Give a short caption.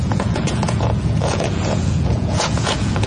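Plastic squeegee and fingers working vinyl wrap film onto a truck's rocker panel and under the door edge: irregular scraping and sharp clicks over a steady low hum.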